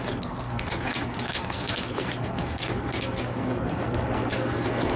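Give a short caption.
Plastic wrapping and a padded bubble mailer crinkling and rustling as a boxed CD set is unpacked by hand.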